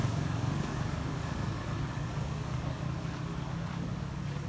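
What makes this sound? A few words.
vehicle engine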